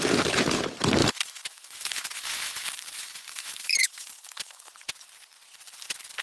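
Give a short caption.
Compost tipped out of a woven plastic bulk bag.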